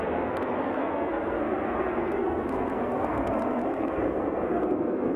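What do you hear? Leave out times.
Steady jet noise from a pair of Panavia Tornados in close formation, their twin Turbo-Union RB199 turbofans heard from behind as the jets fly away on a low approach.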